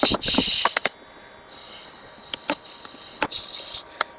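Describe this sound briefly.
Urine stream splashing against a brick wall: a spattering hiss that comes and goes, broken by sharp clicks.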